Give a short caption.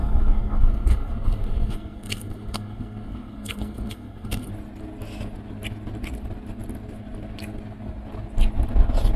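Close-miked eating sounds: chewing and wet mouth clicks, with fingers picking at rice and fish.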